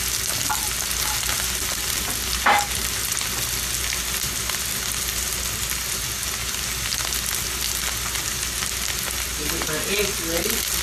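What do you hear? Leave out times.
Potatoes frying in oil in a stainless steel skillet: a steady sizzle with fine crackling pops.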